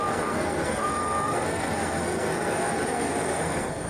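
Boeing 737-700 jet engines running at idle: a dense, steady rush with a constant whine. Two short beeps about a second apart sound in the first two seconds, and the noise eases slightly near the end.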